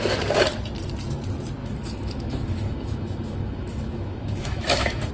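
Crispy fried onions rustling and rattling as they are shaken out of their container onto a casserole. It comes briefly at the start and again near the end, with a quieter stretch between.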